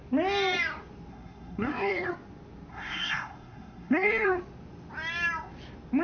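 Siamese cat meowing repeatedly: six meows about a second apart, each rising then falling in pitch.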